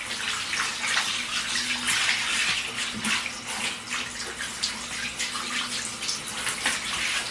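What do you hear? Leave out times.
Handheld shower sprayer running water over a small dog in a bathtub: a steady hiss of spray splashing on the wet fur and the tub.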